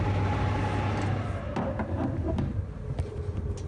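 Escea gas fireplace just switched off, its fan hum sliding down in pitch as it winds down. A few sharp clicks come in the second half.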